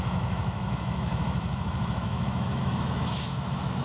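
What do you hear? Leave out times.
GO Transit MP40PH-3C diesel locomotive and its bilevel train pulling away from a station. The engine's low rumble, working under load, slowly thins out as the train recedes.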